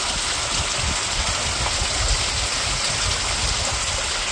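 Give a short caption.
Creek water rushing down between granite boulders and trickling over stones, a steady wash of running water in a creek bed that is flowing with runoff after weeks of rain.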